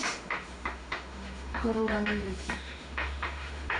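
Chalk tapping and scraping on a chalkboard as handwriting is written, a quick run of short taps, about three a second.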